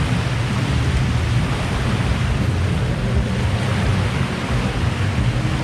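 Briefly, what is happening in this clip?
Wind blowing steadily across the microphone, with small lake waves washing against the shore.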